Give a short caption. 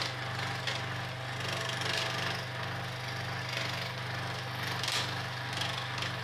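Electric scroll saw cutting a piece of olive wood, its motor humming steadily while the blade rasps through the wood. A few sharp clicks and snaps stand out from the cutting.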